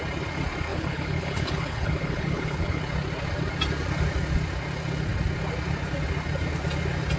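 Steel tire irons being worked against the bead and steel rim of a large backhoe tire, giving a few faint metal clinks over a steady low rumble.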